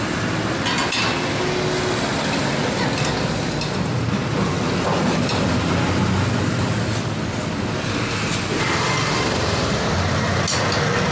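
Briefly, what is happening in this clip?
Steady low background rumble, with a handful of sharp light metallic clicks as nuts, bolts and the bearing flange on a rotavator's gearbox side are handled by hand.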